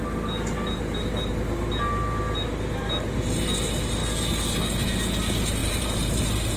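Boat engine running with a steady low rumble. A broad hiss comes in about halfway through.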